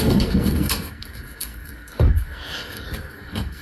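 A wooden cabinet-style closet door being handled: rustling at first, then a few light clicks and one louder knock about two seconds in.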